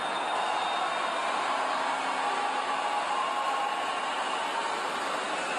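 A large congregation cheering and applauding in a hall, one loud, steady wash of crowd noise that swells just before and eases slowly near the end.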